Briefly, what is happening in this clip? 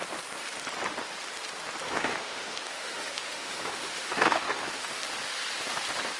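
Sleet and freezing rain falling in an ice storm.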